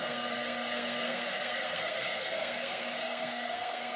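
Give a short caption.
Handheld hair dryer running steadily, blowing hot air into an iced-up freezer-to-refrigerator air vent to thaw it. A low hum under the rush of air comes and goes.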